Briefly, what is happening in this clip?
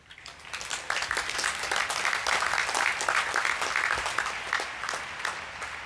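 Large crowd applauding.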